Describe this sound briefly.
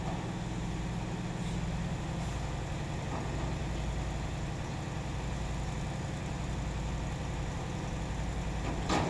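Heavy diesel engine idling steadily.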